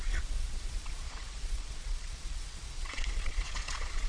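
A hooked bass splashing and thrashing at the water's surface in a quick cluster of splashes for about a second near the end, over a steady low rumble.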